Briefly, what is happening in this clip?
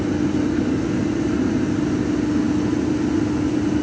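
Hamworthy Wessex Modumax Mk3 boiler module's combustion fan running, a steady drone with a constant hum.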